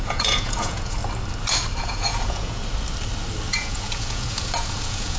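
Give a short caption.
Sliced onions frying in hot sunflower oil in a frying pan, a steady sizzling hiss. A few sharp clicks break through it.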